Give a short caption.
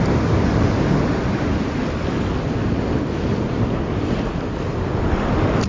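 Sea waves breaking and washing over shore rocks.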